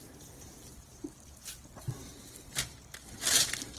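Hands patting and pressing raw ground beef into a patty, soft wet taps, then a louder crinkle of wax paper about three and a half seconds in as the patty is laid down on it.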